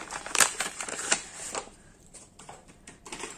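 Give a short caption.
Paper rustling and crinkling as a packed translucent paper envelope is opened and a stack of paper ephemera cards is pulled out and handled.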